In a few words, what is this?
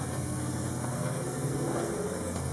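motor hum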